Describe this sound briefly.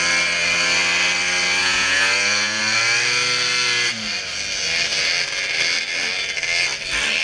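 Racing snowmobile's two-stroke engine running hard, its pitch climbing and dropping again and again as the throttle is worked. A steady hiss runs over it throughout.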